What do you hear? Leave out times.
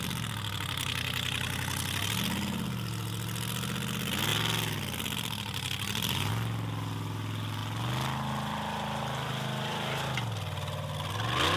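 Formula Offroad buggy V8 engines revving hard. The pitch sweeps up and down again and again as the throttle is blipped and held.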